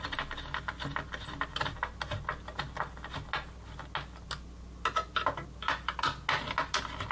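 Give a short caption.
Desktop computer parts being handled and fitted together during reassembly.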